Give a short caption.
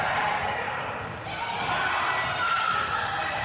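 A basketball bouncing on a hardwood gym floor with players' quick footfalls, under continuous chatter and shouting from spectators and players, all echoing in a large gym.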